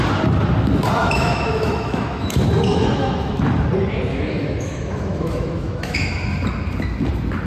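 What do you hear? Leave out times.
Badminton rally in a large echoing hall: sharp smacks of rackets striking the shuttlecock at irregular intervals.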